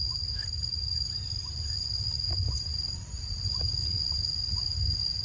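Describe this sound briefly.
Steady high-pitched drone of forest insects, several constant tones held without a break, over a low rumble. Faint short chirps and clicks are scattered through it.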